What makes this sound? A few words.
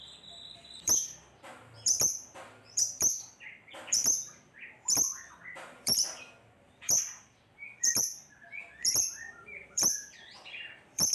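lovebird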